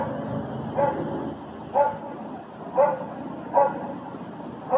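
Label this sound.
dog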